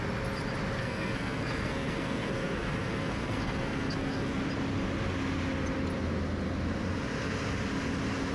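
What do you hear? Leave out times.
Diesel engines of a tipper truck and a Caterpillar D6K XL crawler dozer running steadily.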